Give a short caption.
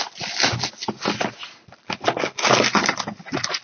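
Tearing and crinkling of trading-card packaging as a 2016 Bowman Draft jumbo box is opened and its foil packs handled.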